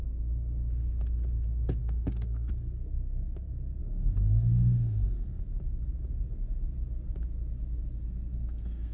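Low, steady rumble of an SUV driving slowly, engine and road noise heard from inside the cabin, with a few light clicks about one and a half seconds in and a short low hum that swells and fades near the middle.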